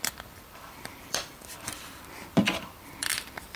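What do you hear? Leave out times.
Plastic Lego pieces being handled and snapped together: irregular sharp clicks and taps as flat tiles are pressed onto a plate, with light rubbing between.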